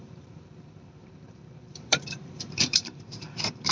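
Drinking from a plastic sports-drink bottle: a quiet first half, then several short, irregular clicks and taps from about two seconds in as the bottle is lowered and handled.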